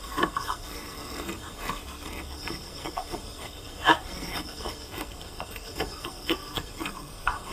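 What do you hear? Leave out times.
Small spokeshave shaving the bowl of a wooden spatula.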